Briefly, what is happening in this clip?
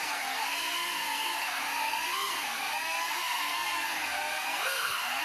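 Small ducted FPV quadcopter flying on broken propellers, its motors whining and wavering in pitch as the throttle changes.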